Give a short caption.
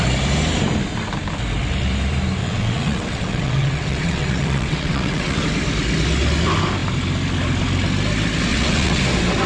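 Nissan Patrol GR off-roader's engine working hard, its revs rising and falling in steps as it drives over rough terrain.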